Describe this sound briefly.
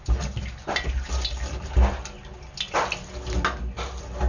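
Water running, as from a tap into a sink, with scattered clicks and clatter of kitchen utensils.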